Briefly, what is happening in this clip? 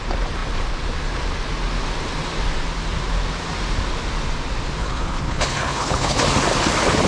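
Jeep Wrangler JKU Rubicon running down a trail: a steady low engine and tyre rumble under a constant hiss.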